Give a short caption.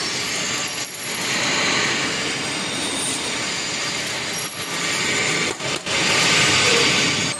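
Metal lathe running while machining engine valves: a steady mechanical noise, strongest in the upper range, with a few short breaks.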